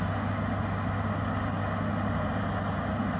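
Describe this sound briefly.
John Deere S790 combine harvester running steadily as it harvests wheat: an even, unbroken engine and threshing drone with a constant low hum.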